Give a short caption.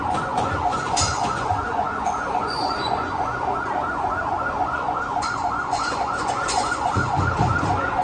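Emergency-vehicle siren sounding continuously in a fast warble.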